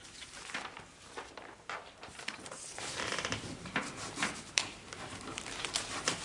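Ballpoint pen scratching on paper and sheets of paper rustling and being handled as documents are signed. The rustling grows louder and denser in the second half, with a few sharp crackles.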